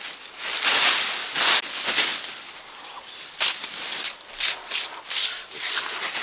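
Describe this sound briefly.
Footsteps crunching and rustling through dry leaf litter and undergrowth.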